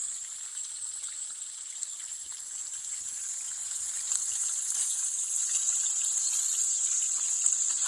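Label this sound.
frying fish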